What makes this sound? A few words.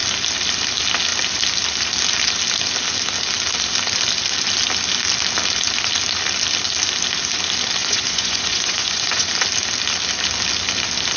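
frying dumplings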